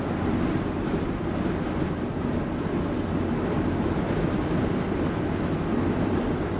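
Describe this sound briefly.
1975 Chevrolet C20 pickup's engine chugging along steadily at cruise, heard from inside the cab with road and tyre noise, running well.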